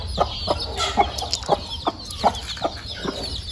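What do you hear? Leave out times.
Native country (nati koli) hen clucking over and over while her newly hatched chicks peep in rapid high chirps.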